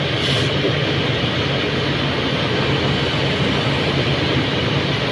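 Diesel engine of a Kobelco SK200 hydraulic excavator running steadily with a constant low hum.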